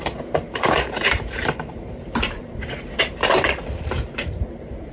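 Hands handling a plastic Tangle fidget toy and its packaging: a string of irregular clicks and crinkles, the loudest about a second in.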